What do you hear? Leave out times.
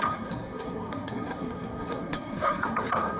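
A metal fork clinking against a bowl while someone eats: three short clusters of clinks.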